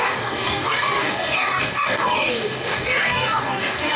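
A group of first-grade children talking and calling out all at once, their high voices overlapping into a steady classroom din.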